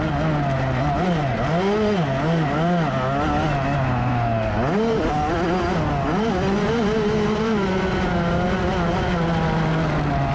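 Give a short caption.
Motocross dirt bike engine revving up and down over and over as the bike is ridden around the track, heard up close from a camera on the bike, with wind and rushing noise under it.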